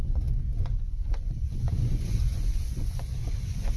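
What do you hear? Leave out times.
Car driving along a rough forest dirt track, heard from inside the cabin: a steady low rumble with scattered faint clicks and knocks.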